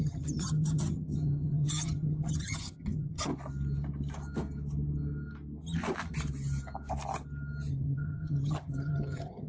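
Clicks, knocks and rustles of a hand working the plastic flip cap of a pickup's trailer-wiring connector at the rear bumper, over a steady low hum. From about two thirds in, a short high beep repeats about twice a second.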